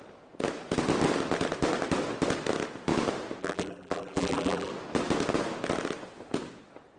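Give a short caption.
Chain-fused Camuro Queen firework cakes firing rapid volleys of shots that break into crackling star bursts.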